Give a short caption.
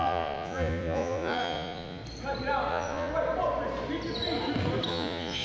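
Basketball bouncing on a hardwood gym floor as players dribble it during play, with players' voices calling out.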